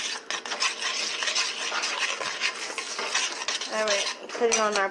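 A utensil stirring thick grits in a stainless steel pot: steady scraping and scuffing against the metal, with small clicks throughout.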